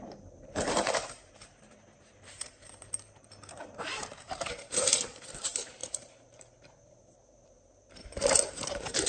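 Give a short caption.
Hand-handling noises as metal crown bottle caps are taken from a pouch and set down on slime in a glass tray: several short bursts of rustling and clicking with pauses between them.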